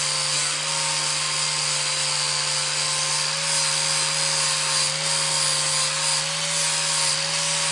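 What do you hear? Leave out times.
Angle grinder with a flap disc running continuously, sanding down a weld bead on the sheet-steel door top. Its motor whine holds steady, wavering slightly in pitch as the disc is pressed against the metal, over a constant hiss of abrasive on steel.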